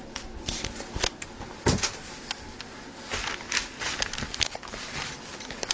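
Irregular rustling and small clicks close to the microphone, with a louder rustle a little after one and a half seconds in.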